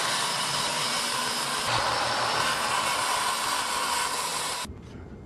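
Corded circular saw running under load as it cuts through a plywood sheet. It stops abruptly near the end.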